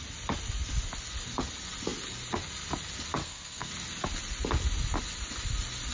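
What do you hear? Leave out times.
Thin pork slices sizzling in a hot frying pan with no oil added.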